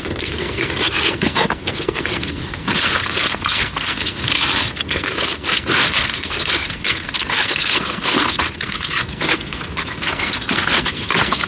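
Plastic meal-kit packaging rustling and crinkling in irregular bursts as the sealed food packs are handled and sorted.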